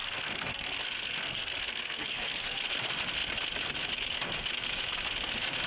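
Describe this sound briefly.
Hail hitting the car's roof and windshield, heard from inside the moving car as a loud, steady, dense noise.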